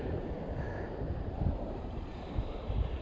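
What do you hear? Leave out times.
Small waves washing onto a sandy beach, with wind gusting across the microphone.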